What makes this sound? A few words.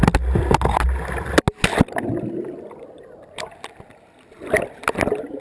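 water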